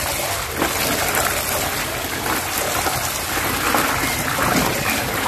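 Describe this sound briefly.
Water trickling and pouring.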